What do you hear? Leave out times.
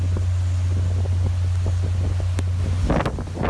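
Hurricane-force wind buffeting a phone's microphone: a steady deep rumble.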